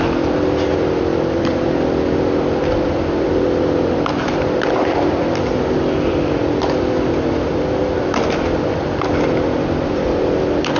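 Steady mechanical hum from the indoor facility's fans or air handling, made of several even tones. About six sharp cracks of baseballs being hit and fielded are spaced through it.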